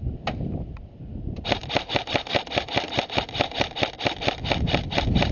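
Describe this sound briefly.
Airsoft rifle firing on full auto.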